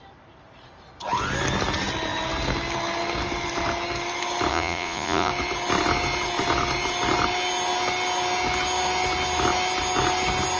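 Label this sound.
hand mixer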